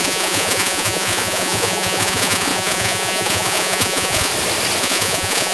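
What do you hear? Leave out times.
Hurricane rain and wind: a steady, dense hiss of heavy rain, blown by gusting wind.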